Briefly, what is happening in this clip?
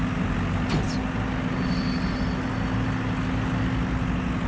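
Farm machinery diesel engine running in a steady, deep drone, from a JCB telehandler and feeder mixer wagon at work.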